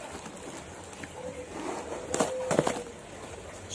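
A tape-wrapped cardboard parcel is pulled and torn open by hand. The cardboard and packing tape rustle and tear, with a couple of sharp cracks a little past the middle.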